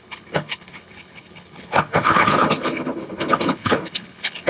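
Threaded metal pipe fittings clicking and knocking against each other and the wooden table as they are handled, with a cluster of knocks about two seconds in.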